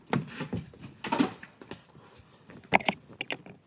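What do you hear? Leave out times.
Irregular clicks, scrapes and knocks of a screwdriver prying at the blower-motor cover.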